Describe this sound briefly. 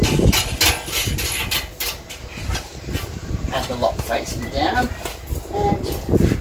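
Metal clinks, taps and knocks as cam lock parts are fitted to a galvanised steel meter box door and the door is handled and laid down on a workbench.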